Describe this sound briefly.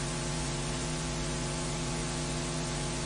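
Steady electrical mains hum with many overtones and a faint hiss, picked up in the sound system with no one speaking.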